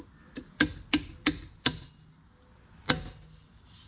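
Dog-dish hubcap being smacked on by hand onto a steel wheel: four sharp whacks about a third of a second apart, then one more about three seconds in.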